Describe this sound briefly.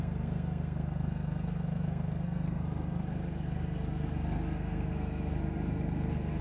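Kohler diesel engine of a TowerLight VB-9 light tower running steadily, driving its generator under the load of the four lit metal-halide lamps.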